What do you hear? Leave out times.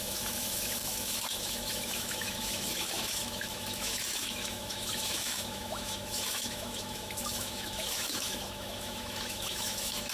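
Clothes being rinsed by hand in a plastic tub: water splashing, trickling and dripping as wet garments are dunked and lifted out, with a few sharp knocks. A steady low hum runs underneath.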